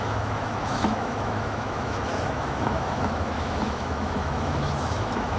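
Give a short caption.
Steady mechanical background noise with a low hum and a few faint clicks, heard while a sewer inspection camera's push cable is drawn back through the drain line.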